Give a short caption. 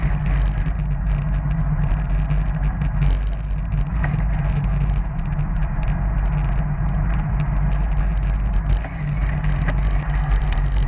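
Wind buffeting the microphone of a camera mounted on a moving road bike: a steady, heavy low rumble.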